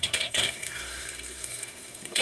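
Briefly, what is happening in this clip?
Metal spatula and spoons clinking and scraping against a flat iron griddle and steel sauce pots, over burger patties frying and sizzling on the griddle.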